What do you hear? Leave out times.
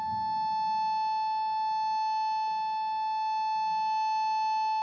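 A roughly 100-year-old pump organ (harmonium) holds a single sustained reed note, steady and unchanging.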